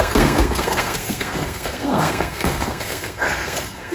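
Padded boxing gloves landing in sparring: several sharp smacks, spaced irregularly. The loudest comes just after the start.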